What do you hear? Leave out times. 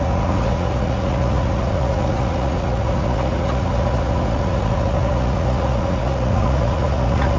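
Diesel engines of a backhoe loader and tractor running steadily through a mud-loading job.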